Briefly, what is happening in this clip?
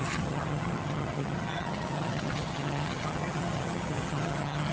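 Outdoor ambience of a small crowd: indistinct voices over a steady low engine hum and traffic noise.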